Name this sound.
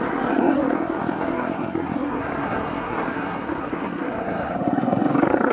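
dirt bike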